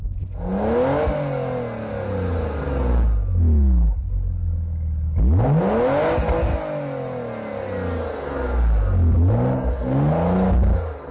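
Porsche Macan's twin-turbo V6 engine revved several times through its quad exhaust. Each rev rises and falls in pitch.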